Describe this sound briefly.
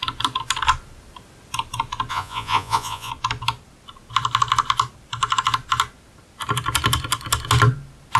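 Typing on an IKBC MF87 aluminium tenkeyless mechanical keyboard with Cherry MX Red linear switches and pudding keycaps.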